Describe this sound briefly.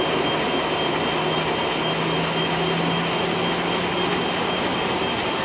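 Steady cockpit noise of an Airbus A340-300 with its CFM56 jet engines running, a thin high whine held throughout.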